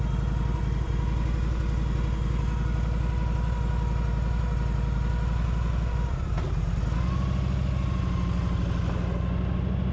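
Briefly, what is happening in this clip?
Harley-Davidson Panhead V-twin engine, its carburettor freshly adjusted, idling steadily.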